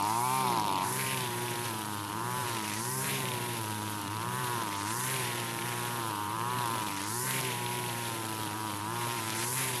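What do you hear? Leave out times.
Husqvarna 542RBS 42 cc two-stroke backpack brush cutter running at high revs, spinning 2.4 mm square trimmer line through thick, tall grass.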